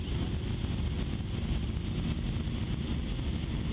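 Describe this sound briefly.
Many Harley-Davidson V-twin motorcycle engines running together at low parade speed, a loud, continuous din.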